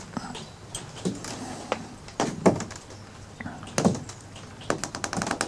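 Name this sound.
taps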